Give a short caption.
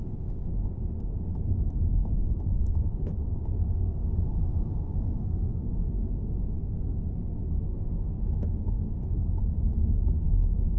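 Car driving, a steady low rumble of engine and tyre noise on the road.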